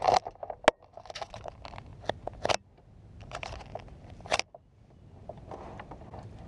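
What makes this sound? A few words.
kayak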